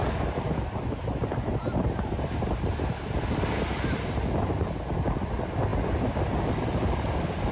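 Ocean waves breaking and surf washing through the shallows, with heavy wind rumbling on the microphone.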